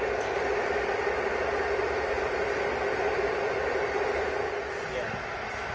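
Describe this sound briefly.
Model coal train's hopper cars rolling steadily along the track, a continuous rumble with a constant hum, over background voices.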